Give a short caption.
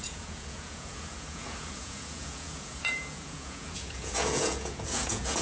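Metal parts of an old circular saw clanking and scraping as it is taken apart by hand.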